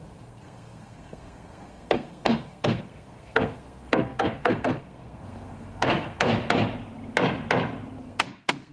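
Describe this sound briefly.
Hammer blows on a wooden frame, knocking its mortise-and-tenon joints together. The blows come in quick groups of two to four, with short pauses between.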